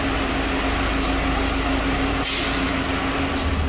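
Steady low mechanical hum with a constant drone, and a short sharp hiss about two and a half seconds in.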